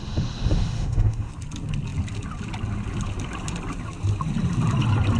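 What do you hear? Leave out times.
Underwater sound from a diving camera.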